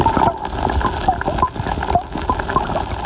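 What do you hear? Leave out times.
Shallow stream water flowing and splashing over rocks.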